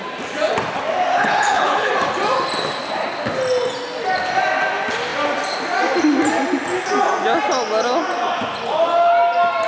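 Basketball bouncing on an indoor court floor during play, with players' voices calling out across the gym.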